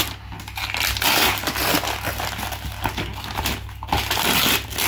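Wrapping paper being torn and crumpled as a present is unwrapped, rustling in fits and starts.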